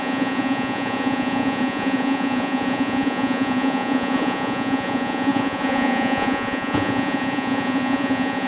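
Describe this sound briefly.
Hydraulic pump unit of a 100-ton Accurpress 710010 press brake running with a steady, strong low hum. The tone briefly breaks or shifts a few times.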